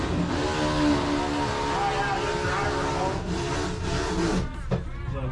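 Snowmobile engine revving, its pitch rising and falling, then dying away about five seconds in.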